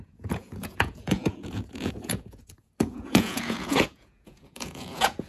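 Hands working the metal zipper pulls and combination lock of a hard-shell suitcase: small clicks and scrapes, with a louder rasping stretch about three seconds in.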